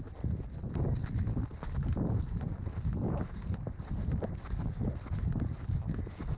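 A pony's hoofbeats on soft, wet grass, a run of dull thudding footfalls.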